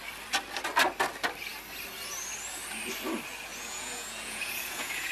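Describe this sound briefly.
Small RC racing cars circling the track, a high-pitched motor whine that rises and falls as they speed up, pass and brake.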